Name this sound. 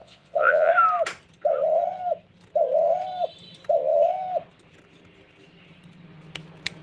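dove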